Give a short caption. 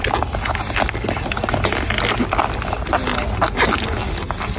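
Newborn French Bulldog puppies suckling at their mother: many small wet clicks with occasional short grunts and squeaks.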